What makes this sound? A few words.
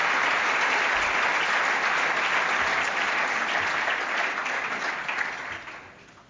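applause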